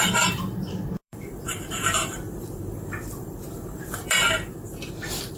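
Metal spoon scraping and clinking against a stainless steel bowl while mixing chopped onions, peas and spices with small raw fish. There are a few separate strokes, the loudest about four seconds in, over a steady low hum.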